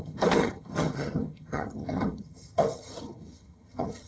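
Irregular knocks and clunks of an empty plastic Aqua Grand RO water purifier cabinet being handled while a screwdriver works tight screws loose from its top.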